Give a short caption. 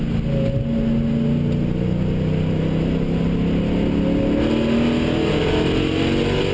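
Dodge Challenger SRT8's V8 engine heard from inside the cabin at speed, with road and wind roar.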